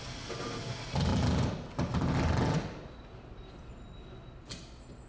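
Cordless drill tightening the screw of a drywall molly anchor through an L bracket, setting the anchor behind the wall, in two short runs of under a second each.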